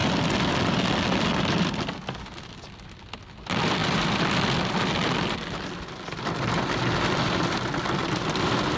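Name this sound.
rain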